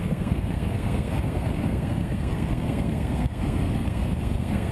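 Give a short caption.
Suzuki DR800's big single-cylinder engine running steadily as the motorcycle cruises along a road, heard from an onboard camera.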